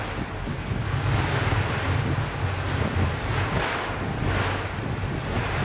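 Steady low rumble and rushing noise of the 1900 Pic du Jer funicular car running down its track, the hiss rising and falling unevenly.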